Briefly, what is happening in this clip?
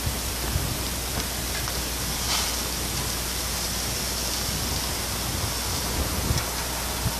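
Pork loin chops sizzling on a grill grate, a steady hiss, with a few faint clicks of metal tongs as the chops are handled.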